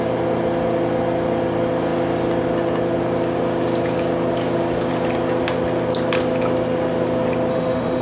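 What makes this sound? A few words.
fork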